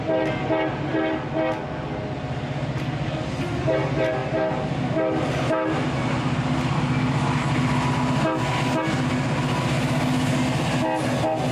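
Diesel freight locomotive's multi-note air horn sounding a string of short blasts as the train approaches. From about halfway in, the steady drone of the locomotive diesels working takes over, growing as the lead unit comes past.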